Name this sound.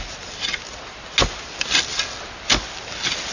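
shovel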